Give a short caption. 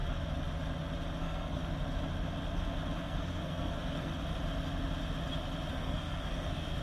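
International Harvester 986 tractor's six-cylinder diesel running steadily at working speed while pulling an M&W round baler, a constant drone with no change in pitch.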